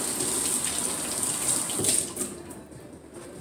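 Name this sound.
faucet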